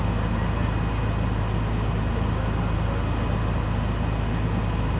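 Idling fire engine and ambulance: a steady low engine rumble, even throughout.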